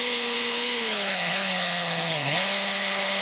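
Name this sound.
chainsaw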